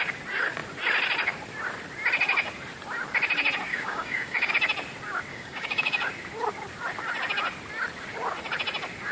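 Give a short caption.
A chorus of frogs.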